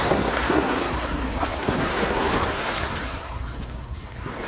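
Water sloshing and splashing in a shallow inflatable pool as two people wade and grapple in it, dying down about three and a half seconds in.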